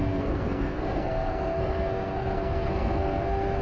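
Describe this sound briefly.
BMW S1000RR inline-four engine running at a steady riding pace, heard from a camera mounted on the bike. Its pitch eases up and down a little with the throttle, over constant wind noise.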